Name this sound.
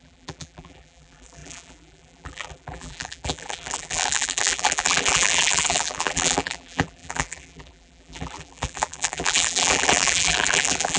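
card pack wrapper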